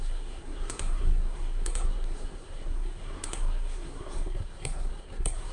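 Computer mouse buttons clicking: several sharp, separate clicks about a second apart, over a low steady hum.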